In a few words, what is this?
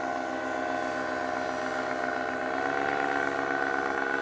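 paramotor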